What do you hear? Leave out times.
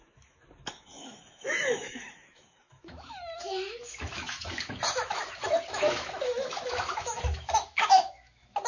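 Babies laughing and babbling.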